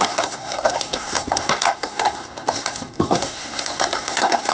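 Inflated latex modelling balloons (260 size) rubbing and squeaking against each other and against cotton gloves as they are pressed and fitted together: an irregular run of short squeaks, creaks and clicks.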